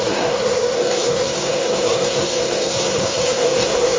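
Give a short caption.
Vacuum cleaner running with a steady motor whine, its bare wand sucking dry egg noodles up off carpet. Noodles crackle and rattle as they are pulled into the tube.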